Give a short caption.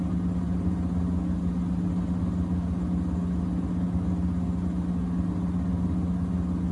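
Miele W4449 front-loading washing machine running a Hygiene 60°C wash: a steady low hum with a faint pulsing above it, with no pauses or changes.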